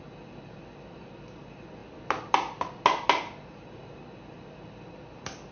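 Gloved hands handling a paper cup over a steel cold plate: two clusters of short, sharp taps and clicks, about five around the middle and three more near the end, over the steady hum of the ice cream roll machine.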